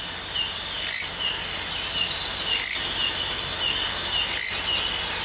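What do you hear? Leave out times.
Insect chorus of a warm night: a steady high chirring of crickets.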